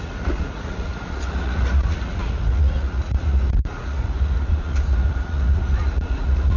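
Outdoor street ambience made up mostly of an uneven low rumble, with faint voices in the background.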